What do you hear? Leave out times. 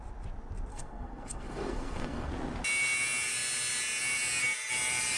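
DeWalt angle grinder with a thin cut-off disc cutting through aluminium angle bar clamped in a vice.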